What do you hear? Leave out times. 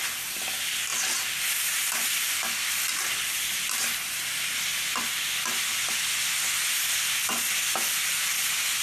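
Pork belly, squash and onion sizzling in a wok.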